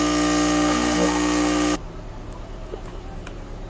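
Espresso machine's pump humming steadily while a shot pours. It cuts off abruptly about halfway through, leaving a quieter outdoor background hiss.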